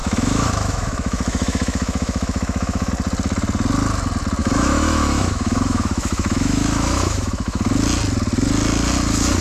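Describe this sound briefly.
A 450 four-stroke enduro motorcycle engine running close to the microphone, the engine revs rising and falling continually as the bike is ridden over rocks.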